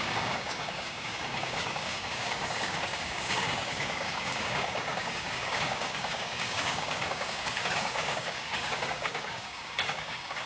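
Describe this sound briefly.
Long freight train of container wagons passing at speed on electrified main line, its wheels rolling with a continuous rumble and clickety-clack over the rail joints.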